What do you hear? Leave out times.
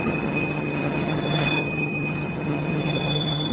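1904 Brill-built Baltimore streetcar No. 4533 running along its track, heard from inside the car as a steady rumble of wheels on rail.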